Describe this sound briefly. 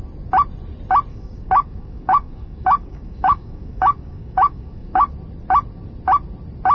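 A water-bird lure call.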